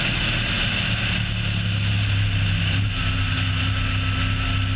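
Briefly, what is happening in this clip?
A car's engine heard from on board at speed during a track lap. Its pitch rises and falls several times as it accelerates and eases off, over a steady rush of wind and road noise.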